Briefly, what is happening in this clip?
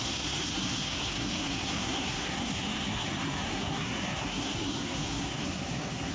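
Steady rush of a waterfall and rocky mountain stream, water cascading over boulders.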